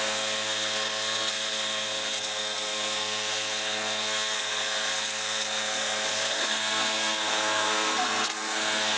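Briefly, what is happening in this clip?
Handheld mini cotton picker running steadily as it is worked through cotton plants.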